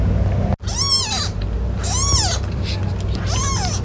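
Newborn kitten mewing three times, about a second apart, starting about a second in: short high cries that rise and then fall in pitch.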